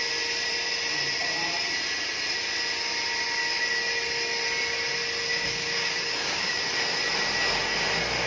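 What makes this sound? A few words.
machine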